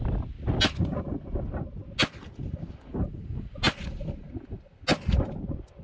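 FN Hi-Power semi-automatic pistol firing a slow string of single shots, roughly one every second or so, each a sharp crack.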